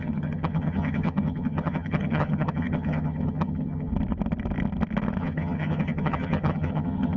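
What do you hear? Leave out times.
A vehicle travelling over hard, cracked dry-lakebed ground: a steady low rumble with many small ticks and rattles throughout.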